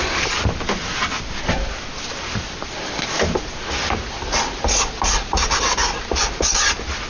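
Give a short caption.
Household objects being handled and shifted: irregular clicks, light knocks and rustling of plastic bins, cardboard boxes and bags being moved around.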